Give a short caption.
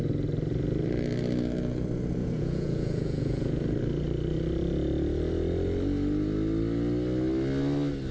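Motorcycle engine running under the rider, its pitch rising and falling as it accelerates through the gears and eases off.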